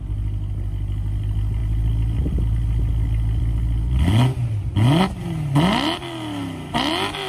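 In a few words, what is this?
car engine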